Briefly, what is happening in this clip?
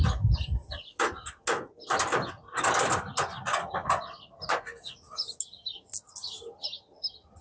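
Metal parts of a tall metal storage cabinet clanking and clinking as they are handled and fitted inside it during assembly: an irregular run of sharp metallic knocks and rattles.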